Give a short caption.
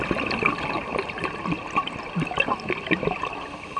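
Scuba diver breathing through a regulator underwater. Each breath is a short hissing draw on the inhale.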